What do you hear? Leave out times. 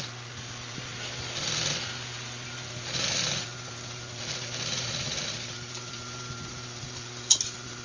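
Industrial sewing machine stitching binding tape onto quilted vinyl: its motor hums steadily.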